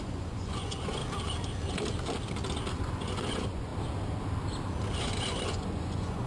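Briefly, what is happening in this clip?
Scale RC crawler with a Holmes Hobbies Torquemaster 27T brushed motor creeping over wooden slats and rocks: short spurts of motor and gear whir, with scattered sharp clicks and knocks from the tires and chassis.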